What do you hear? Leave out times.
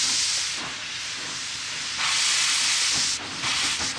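Loud hiss of steam blowing from an NRZ Garratt steam locomotive's open cylinder drain cocks as it moves off slowly.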